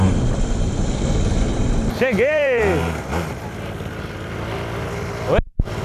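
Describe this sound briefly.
A pocket bike's small engine running and revving as it is ridden along the street, its pitch climbing and dropping with the throttle, with wind rushing over the microphone.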